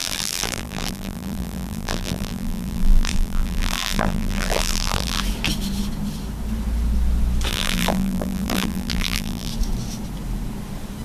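Glossy paper and card rustling and sliding as a record's printed lyric sheet and sleeve are handled and laid on a wooden table, in a string of short separate rustles, the loudest about three seconds in, over a faint low hum.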